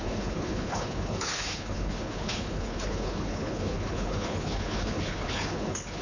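Steady rush of a commercial kitchen's running equipment, with the sharp clank of metal pans and utensils being handled several times.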